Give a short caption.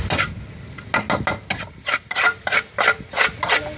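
Metal spatula scraping and clanking against a steel wok as fried noodles are stir-fried.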